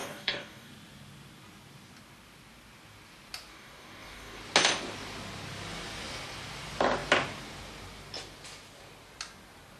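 Scattered sharp metallic clinks and knocks, about eight in all, with the loudest near the middle and two close together a couple of seconds later.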